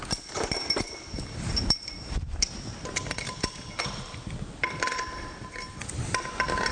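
Metal cylinder head studs and a hand tool clinking and knocking against a Triumph Stag V8's aluminium cylinder head as the long top studs are fitted and jiggled into their holes, some knocks leaving a brief metallic ring.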